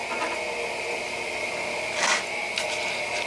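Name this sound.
electric motor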